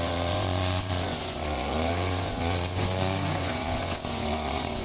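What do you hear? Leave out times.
VST 242 HD brush cutter's 2.2 HP two-stroke engine running hard while its nylon-line head cuts grass and weeds.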